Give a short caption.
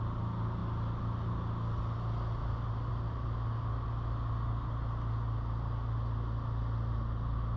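Outboard motor of a small speedboat running steadily at speed, with water rushing along the hull and wind on the microphone.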